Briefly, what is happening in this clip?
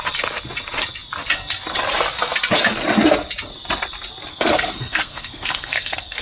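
Plastic packets crinkling and rustling in the hands as salt is shaken from a bag over cut catfish pieces.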